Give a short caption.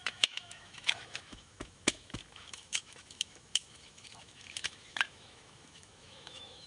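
A hatchet splitting kindling on a wooden chopping stump: a run of sharp knocks and wood cracks.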